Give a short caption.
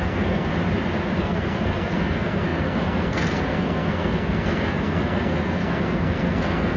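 Steady rolling noise heard inside an InterCity passenger coach running at speed: a constant rumble of wheels on rail with a low hum, and an occasional faint tick.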